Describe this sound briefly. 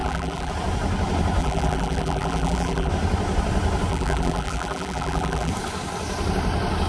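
Heavy tractor truck engine running steadily, a constant drone with no breaks.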